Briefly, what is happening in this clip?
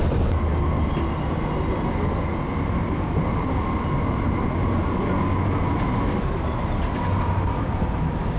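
Steady rumble and running noise of a moving vehicle.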